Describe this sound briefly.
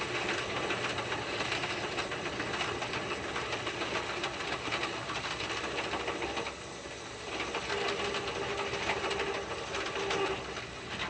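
Running noise of the Thunderbird limited express electric multiple unit heard inside the carriage, sped up so that it becomes a dense, fast-flickering hiss.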